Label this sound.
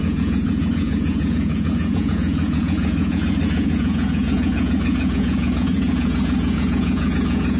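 car engine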